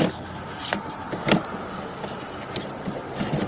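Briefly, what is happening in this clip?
Sewer inspection camera's push cable being pulled back out of the pipe and fed onto its reel: irregular clicks, knocks and rattles over a faint low steady hum.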